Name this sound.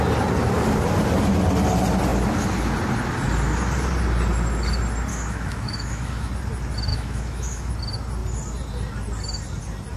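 insect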